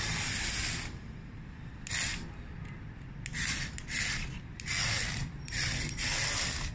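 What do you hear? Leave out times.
Remote-control toy cockroach's small geared motor whirring as its legs crawl.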